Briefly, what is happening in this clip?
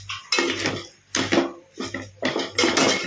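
Spoon clattering against a cooking pot and dishes: a long, irregular string of clinks and scrapes, as while stirring and serving a chicken curry.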